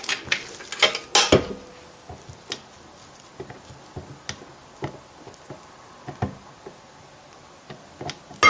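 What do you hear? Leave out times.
A KitchenAid tilt-head stand mixer running steadily with a motor whine as its flat beater works eggs into choux pastry dough.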